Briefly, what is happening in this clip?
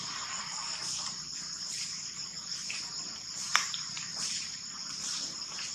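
Steady high-pitched chorus of insects in the grass.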